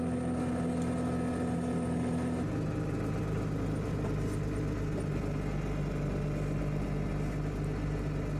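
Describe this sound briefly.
Fendt Favorit 612 LSA tractor's diesel engine running steadily under load while it pulls a reversible moldboard plough through the soil.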